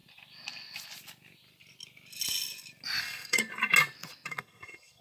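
A grey cat crunching dry kibble from a plastic bowl, with sharp clicks and clinks in the second half, the loudest a little over three and a half seconds in. A low purr runs underneath.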